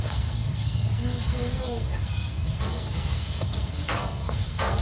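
Cloth rustling and handling noises as a baby monkey is dressed in a new outfit, over a steady low rumble. Two short, low cooing calls come about a second in.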